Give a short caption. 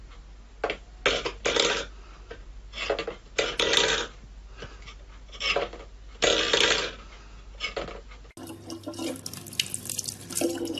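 A stainless-steel bowl pushed about on a wooden floor by a cat's paw, clattering in irregular bursts.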